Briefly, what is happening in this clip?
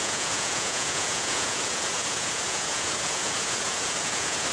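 Waterfall rushing in a loud, steady, unbroken hiss of falling water.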